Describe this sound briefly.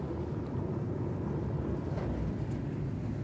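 City street ambience.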